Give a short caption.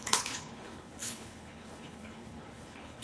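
Close-up eating sounds: boiled seafood being picked apart by hand in plastic bags.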